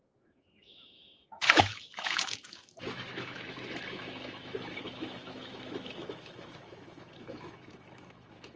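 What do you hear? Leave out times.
Water splashing beside a fishing boat.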